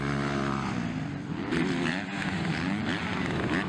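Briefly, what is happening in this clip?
Motocross bikes racing on a dirt track, their engines revving up and down so the pitch keeps rising and falling.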